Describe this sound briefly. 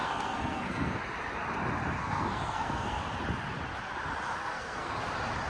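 Steady road traffic noise: the even hiss and low hum of passing cars.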